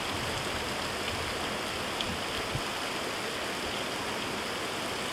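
Small waterfall spilling in thin streams and drips over a mossy rock ledge onto the rock below, a steady splashing rush of water.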